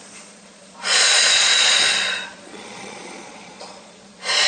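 A woman breathing audibly and with control while holding a Pilates bridge. There is one long breath starting about a second in and lasting about a second and a half, and another begins near the end.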